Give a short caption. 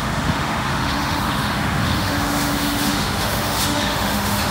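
Footsteps and the rustle of someone walking on grass, with faint bird chirps in the background.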